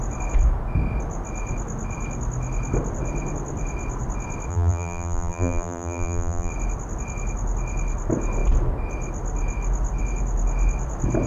Emerald Dove Dr, Santa Clarita, CA, USA - 4th of July ambience
Several minutes of firework ambience from afar. A few closely explosions, but most softly in the distance.